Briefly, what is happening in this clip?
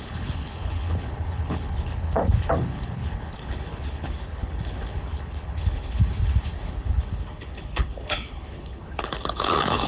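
Large kitchen knife cutting into a whole red cabbage on a wooden board: a few knocks on the board.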